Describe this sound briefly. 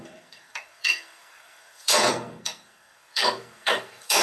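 Steel point of a hand tool scraping and tapping on a rusty axe head, about a dozen short, irregular strokes.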